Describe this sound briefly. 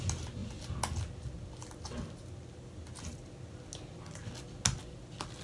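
Overactivated glitter slime being squished and pulled between the hands, with soft sticky squishing and scattered small clicks.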